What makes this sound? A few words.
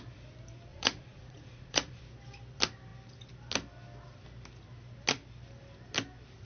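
clicks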